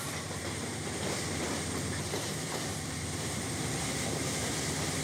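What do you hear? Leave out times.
Locomotive-hauled passenger train running along the track, heard from an open coach window: a steady rumble of wheels on rails with wind, over a low steady hum.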